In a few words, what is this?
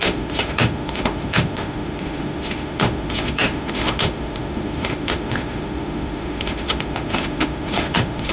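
trading cards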